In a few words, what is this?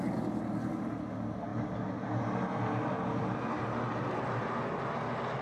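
race car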